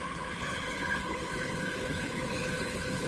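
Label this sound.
freight train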